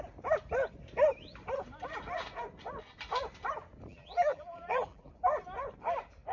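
Working sheep-yard dog barking repeatedly at a mob of sheep to move them: short sharp barks, about two or three a second, starting about half a second in.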